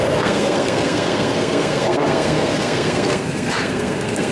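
Salmon fillet simmering in a frying pan of butter, white wine and water: steady sizzling and bubbling as the liquid reduces to a creamy sauce, with three short louder spits.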